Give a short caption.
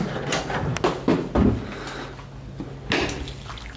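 Rustling and cracking of twigs and branches as people push through undergrowth.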